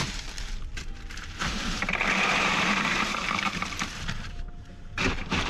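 Bag of ice cubes being emptied into a hard plastic cooler: the cubes rattle and clatter for about two seconds, with sharp knocks from the ice and cooler shortly after the start and again near the end.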